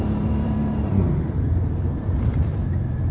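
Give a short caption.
A 1975 AM General bus is running, heard from on board.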